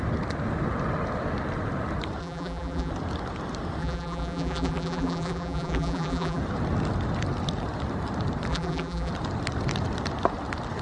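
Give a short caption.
Wind buffeting the microphone as a steady low rumble.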